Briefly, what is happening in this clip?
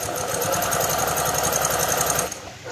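Brother PQ1500SL straight-stitch sewing machine topstitching along the edge of a cloth pad.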